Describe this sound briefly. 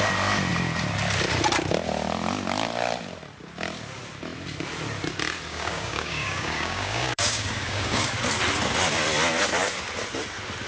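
Enduro motorcycle engines racing past on a dirt trail, revving up and dropping back again and again as the bikes accelerate and shift.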